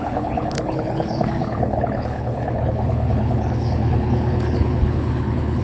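A 2019 Chevrolet Camaro SS's V8, exhaust open through a muffler delete, idling with a steady low rumble.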